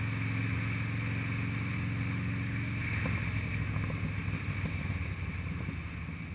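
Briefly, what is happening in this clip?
Harley-Davidson Fat Boy's air-cooled V-twin engine under acceleration.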